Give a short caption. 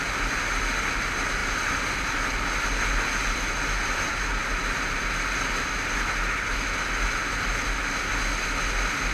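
Motorcycle riding at a steady cruising speed: steady wind rush over the camera microphone, with the engine and tyre noise running underneath.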